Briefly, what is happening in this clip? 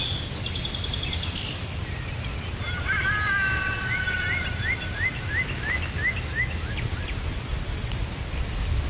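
Birds and frogs calling around a pond.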